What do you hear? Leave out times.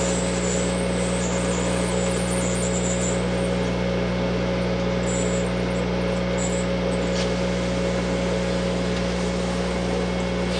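Hot air rework station blowing steadily: an even rush of air over a constant hum, as solder paste is reflowed.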